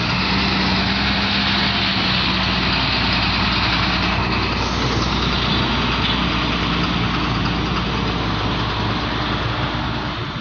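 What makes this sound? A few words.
truck engine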